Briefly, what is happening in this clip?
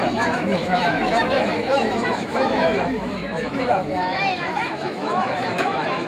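Indistinct chatter of many people talking at once.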